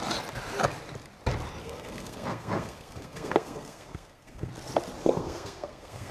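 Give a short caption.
Unboxing noises from a 3D printer's metal parts and their cardboard and foam packaging being handled: irregular rustles, scrapes and knocks as parts are lifted out and set down.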